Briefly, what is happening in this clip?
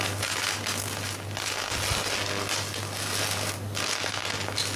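Electrical arc at live electrodes burning into a circuit board and capacitor, crackling and sizzling irregularly over a steady low electrical hum.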